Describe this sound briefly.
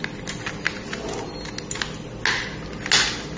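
Transparent plastic Raspberry Pi case being pressed shut by hand: a few light clicks.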